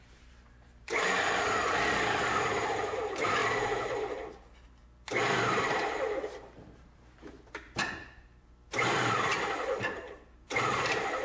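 Powered pump of a hydraulic shop press running in about five short bursts, its pitch falling during each run, as the press ram bends a steel light-bar mounting bracket in a bending die.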